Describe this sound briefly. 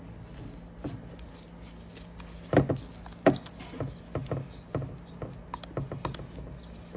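Irregular clicks, rattles and knocks of a seat belt pretensioner being worked loose and pulled free after its bolt is out.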